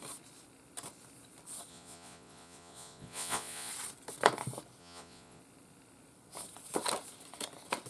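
Paper rustling and crinkling as printed paper envelopes are unfolded and handled, in several short rustles, the loudest a little past halfway.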